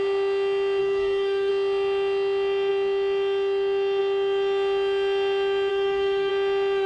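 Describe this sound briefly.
Rooftop multi-horn alert siren sounding the modulated French national alert signal.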